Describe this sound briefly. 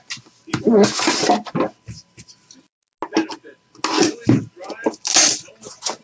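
A National Treasures basketball card box being opened and handled on a table: irregular scraping, rubbing and tapping of cardboard.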